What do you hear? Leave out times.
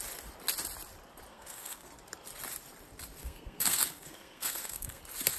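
Footsteps crunching through dry leaf litter, irregular.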